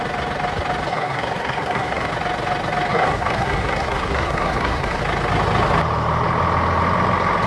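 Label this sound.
truck engine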